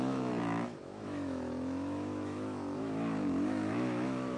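Motocross bike engine heard on board while racing through rutted mud: revs rise and fall, cut back briefly about a second in, then are held fairly steady with small surges.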